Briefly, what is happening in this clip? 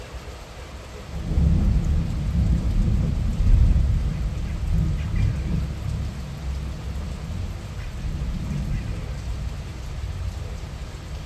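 Moderate rain falling steadily, picked up by a mobile phone's microphone.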